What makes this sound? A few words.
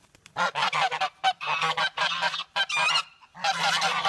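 goose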